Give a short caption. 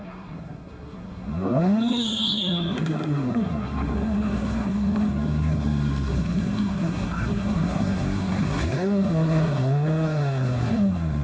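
Hennessey Venom GT's twin-turbo V8 revving, loud, its pitch sweeping up and down several times.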